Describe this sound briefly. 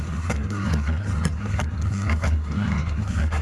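J Hydro racing hydroplane's engine running hard at a steady pitch, picked up by a camera on the boat's deck, with frequent sharp knocks as the hull slaps across the chop.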